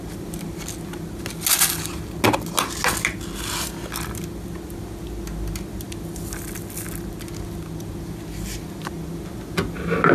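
A hand handling and sprinkling confetti over slime in a glass dish: a crinkling rustle about one and a half seconds in, four sharp clicks over the next second and a half, then faint rustles and a single knock near the end.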